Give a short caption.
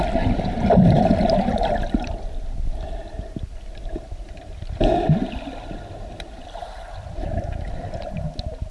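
Underwater water noise picked up by a submerged camera.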